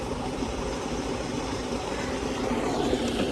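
John Deere tractor's diesel engine running steadily at idle.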